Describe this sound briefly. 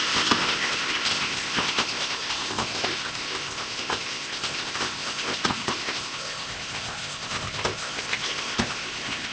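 Heavy downpour with hail: a steady dense hiss of rain pouring onto the ground, with many small sharp taps of hailstones and drops striking throughout.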